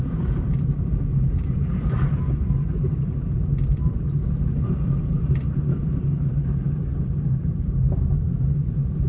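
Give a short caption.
Car driving on the road, a steady low rumble of engine and road noise.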